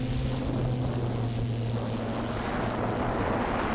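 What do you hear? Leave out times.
DJI F550 hexacopter's six motors and propellers humming steadily, heard through the GoPro mounted on the craft.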